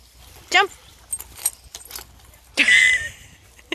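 Short, high calls of a person urging a dog to jump, each call falling in pitch, with a little metallic jingling and clicking in between and a brief rustling burst about three seconds in.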